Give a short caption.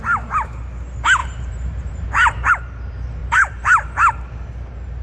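Dog barking in short groups of one to three barks, about eleven in all. These are warning barks, the dog guarding its camp.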